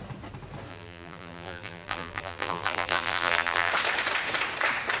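Audience applauding: a few scattered claps at first, building into full, dense applause about two seconds in.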